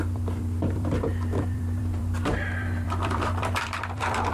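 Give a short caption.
Hands handling action-figure packaging and small plastic parts.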